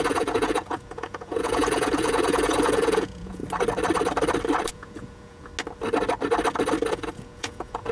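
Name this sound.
hacksaw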